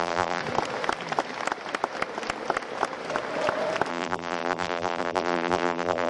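Football crowd in the stands clapping: many sharp hand claps over the crowd's din, with chanting starting up again faintly near the end.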